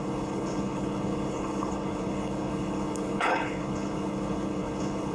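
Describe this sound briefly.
Cutlery and dishes clinking during a meal.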